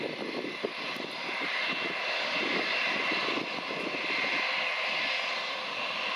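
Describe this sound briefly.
Twin-engine jet airliner's engines at takeoff thrust during the takeoff roll and climb-out, a steady rushing noise heard from across the airfield.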